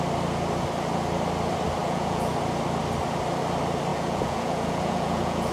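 Electric fan running steadily: a constant whir with a low hum underneath.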